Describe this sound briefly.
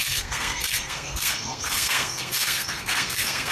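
Hand scrubbing and scraping on the wet concrete floor of a drained pond.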